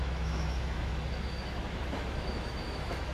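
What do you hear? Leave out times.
Passenger train coaches rolling slowly into a station platform: a steady low rumble of wheels on rail with a few faint knocks over the rail joints.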